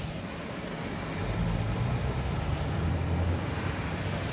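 Muddy rainwater rushing out from under a small concrete-slab culvert into a flooded ditch: a steady noise of flowing water with a low rumble.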